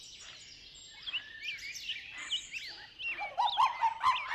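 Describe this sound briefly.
A chorus of birds chirping and singing throughout, many quick high notes overlapping.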